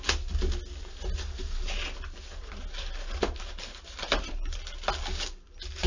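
A cardboard trading-card hobby box is opened and its foil card packs handled, giving scattered taps, rustles and crinkles over a low steady hum.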